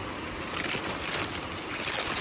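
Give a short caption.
Steady rain, an even soft hiss.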